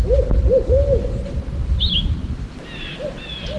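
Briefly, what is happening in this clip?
Owls hooting: many short, arched hoots in quick runs, with a few thin higher chirps above them and a low rumble underneath.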